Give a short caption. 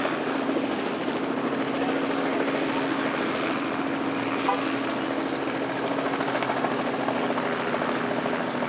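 Helicopter overhead: a steady drone of rotor and engine with a thin high whine.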